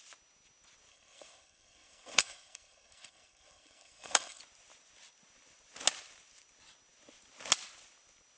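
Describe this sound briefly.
A large Busse knife chopping into an upright wooden stake.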